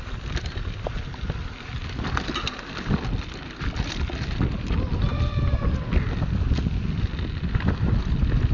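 Wind buffeting the microphone: a dense low rumble that grows louder about three and a half seconds in. Scattered clicks and knocks run through it, and a short arching tone sounds near the middle.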